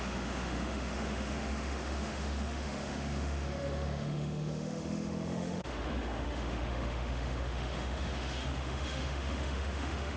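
Diesel engine of an Isuzu Giga container tractor-trailer running as it passes close and pulls away, its note rising for about two seconds. After a sudden cut about five seconds in, a Hino 500 container truck's diesel engine gives a steady low drone.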